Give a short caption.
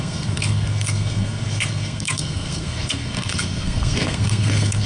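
Fried crab shells crunching and cracking as they are pulled apart by hand and chewed: a string of sharp, irregular cracks and clicks.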